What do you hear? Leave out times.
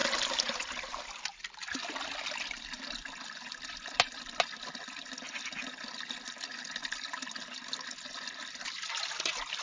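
Water pouring steadily from a pipe into a shallow pool, with hands splashing and swirling tomatoes in a metal bowl of water.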